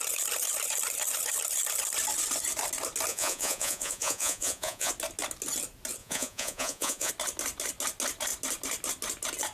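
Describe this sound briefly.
Wire whisk beating egg, sugar and spices in an enamel bowl, the wires clicking rapidly against the bowl.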